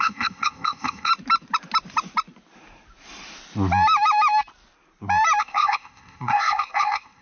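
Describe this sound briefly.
Goose call blown in quick succession.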